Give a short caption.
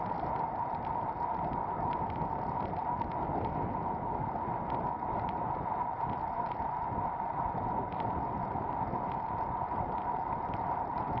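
Wind and road noise rushing over a bicycle-mounted camera while riding at speed, steady throughout, with a constant mid-pitched drone running under it.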